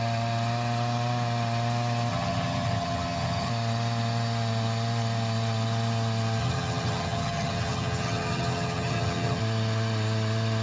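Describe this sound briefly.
Engine of a petrol earth auger running at high, steady revs.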